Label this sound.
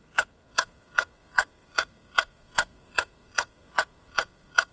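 metronome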